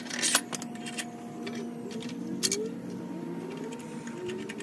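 Scattered metallic clicks and clinks of a mower blade, its washers and mounting bolt being fitted by hand up onto the deck spindle, the sharpest about half a second in and near two and a half seconds in, over a faint steady hum.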